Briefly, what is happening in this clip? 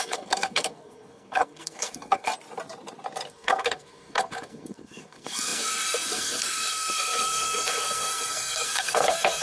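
Wooden and metal workshop tools knocking and clattering on a wooden workbench as clamps, a board and a metal rod are handled.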